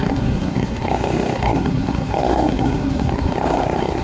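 Young tabby kitten purring steadily while its belly is stroked, the purr swelling and easing with each breath.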